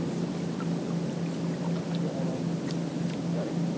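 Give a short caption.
A boat motor running steadily.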